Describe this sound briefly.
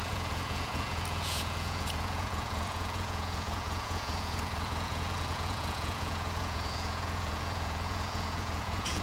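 Four-wheeler (ATV) engine running with a steady low drone.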